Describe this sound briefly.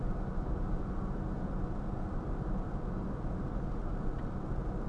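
An engine idling: a steady, low, even rumble that does not change.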